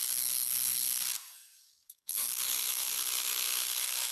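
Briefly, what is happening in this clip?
Electric jack hammer fitted with a shovel blade, running and driving the blade into soil and roots.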